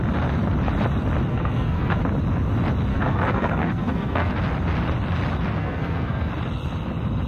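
Wind buffeting the microphone, gusting harder about halfway through, over the steady running of a Kubota M6040SU tractor's diesel engine as the tractor pushes through deep mud.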